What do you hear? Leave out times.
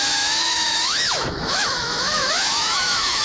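FPV quadcopter's brushless motors whining, several tones gliding up and down with the throttle over a steady hiss of prop noise.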